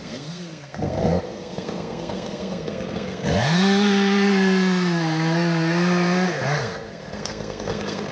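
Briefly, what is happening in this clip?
Two-stroke chainsaw idling and blipped a few times.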